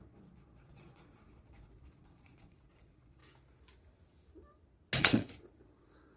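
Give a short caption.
Hands handling a plastic toy transformation device, the DX Evoltruster: rubbing, shifting and small clicks of hard plastic.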